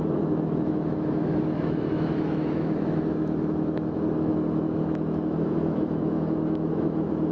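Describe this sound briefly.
Motorcycle engine running at a steady speed while riding along a road, with wind and road noise.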